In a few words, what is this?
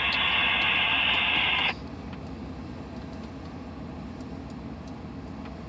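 scanner radio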